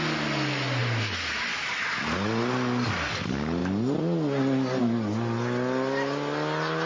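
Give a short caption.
Rally car engine through a corner.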